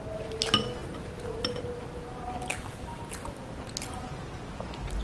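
Close-miked wet eating sounds: squishy chewing of soft, sambar-soaked idli, with sharp lip-smacks and clicks every second or so, the loudest about half a second in.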